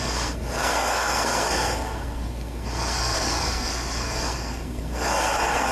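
A person's slow, audible breathing: long, hushed breaths following one another every second or two while she holds a standing yoga balance pose.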